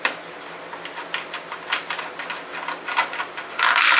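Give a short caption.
Irregular small metallic clicks and clinks of a screwdriver and Phillips-head screws being taken out of the motherboard in a Dell Optiplex 745 small-form-factor steel case.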